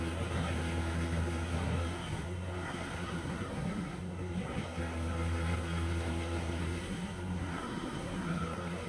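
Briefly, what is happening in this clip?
Modified Kubota combine harvester's diesel engine working hard as the bogged-down machine tries to crawl out of deep mud on its tracks.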